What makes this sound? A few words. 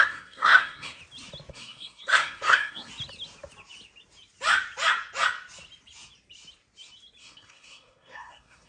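dog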